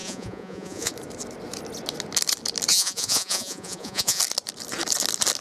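A foil trading-card pack wrapper being torn open and crinkled by hand: a run of crackling rips and crinkles, busiest about two and a half seconds in and again near the end.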